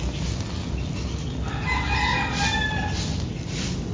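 A rooster crowing in the background: the end of one crow at the very start, then a longer crow lasting about a second and a half from about one and a half seconds in.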